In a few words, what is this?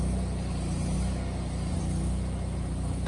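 engine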